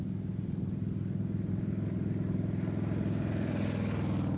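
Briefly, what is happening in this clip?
Harley-Davidson Street Glide V-twin running through open Rush Big Louie slip-on mufflers with the baffles removed, accelerating and shifting up through the gears out of view.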